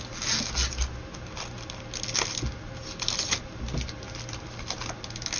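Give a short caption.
Foil trading card pack wrappers crinkling and trading cards being handled and shuffled, in irregular rustles with small clicks.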